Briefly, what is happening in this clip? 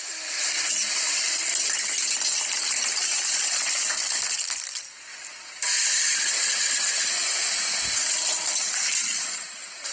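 Brittle plastic and glass objects cracking and crunching under a slowly rolling car tyre: dense crackling and clinking, broken by a few short dips where one crush cuts to the next.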